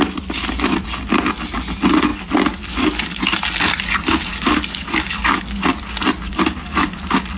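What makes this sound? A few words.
ice chewing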